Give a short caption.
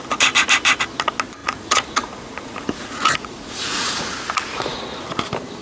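Handling noises on a workbench.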